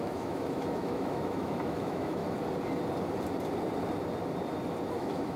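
Jet airliner cabin noise at a window seat: the steady drone of the engines and rushing airflow, with a faint steady hum through it.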